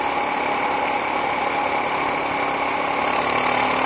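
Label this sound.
motorcycle engine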